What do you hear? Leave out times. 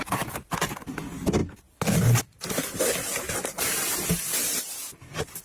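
Close-up handling of packaging and toiletries: plastic packaging crinkling, with cardboard boxes and plastic bottles clicking, tapping and scraping as they are unpacked and set into baskets and organizers. It comes as many short clicks and crackles, with a few brief pauses.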